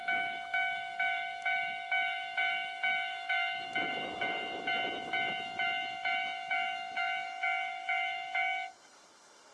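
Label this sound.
level crossing bell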